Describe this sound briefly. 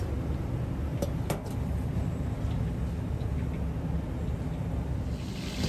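Meatballs deep-frying in a wok of oil, a fine sizzle over a steady low rumble, with a few sharp metallic clicks of a metal skimmer against the wok.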